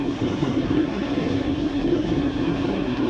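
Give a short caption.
Several race car engines running together on the circuit, a continuous overlapping drone whose pitches shift up and down.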